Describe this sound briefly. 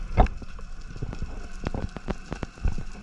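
Sea water sloshing around the camera at the surface.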